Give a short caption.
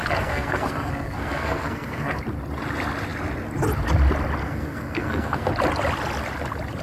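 Water slapping and splashing against the plastic hull of a small paddle craft and under the paddle as it is paddled across choppy lake water, in a steady irregular wash.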